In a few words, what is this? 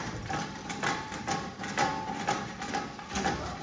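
play structure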